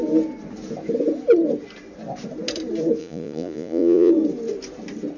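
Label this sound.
pigeon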